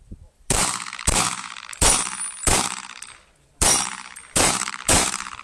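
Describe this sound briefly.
Seven handgun shots.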